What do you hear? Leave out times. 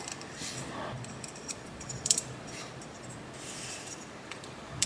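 Plastic LEGO bricks handled and pressed together by hand: irregular small clicks and snaps, with short stretches of parts rubbing against each other.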